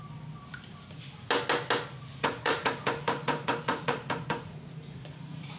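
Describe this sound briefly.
Plastic water bottle glugging in a bucket of fabric conditioner as liquid and air gulp through its neck: two runs of quick, even pops.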